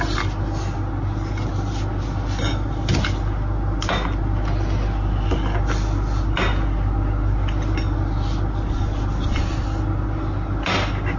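Metal pizza-cutter wheel rolling and scraping through layered puff pastry dough on a floured stone countertop. Several sharp clicks come where the wheel knocks against the counter, the loudest about ten and a half seconds in, with more scraping near the end.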